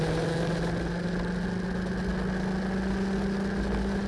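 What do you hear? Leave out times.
Racing kart engine running flat out on track.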